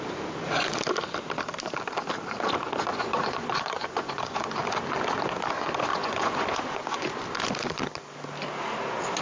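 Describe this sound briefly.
Camera handling noise: dense crackling, rubbing and knocks as the camcorder is moved and fumbled by hand.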